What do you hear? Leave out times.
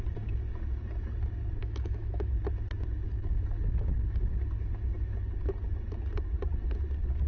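Heavy rain on an outdoor camera microphone: a loud, steady low rumble with many scattered sharp ticks of drops striking the camera housing.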